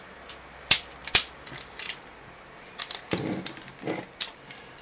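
Plastic parts of a Masterpiece Megatron transforming toy being handled and moved: a few sharp clicks and clacks, the loudest near the start and about a second in, with softer handling noises later.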